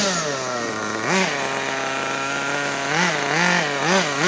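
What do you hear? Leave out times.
Small nitro engine of a Kyosho Mad Armour radio-controlled monster truck revving up and down as the truck is driven.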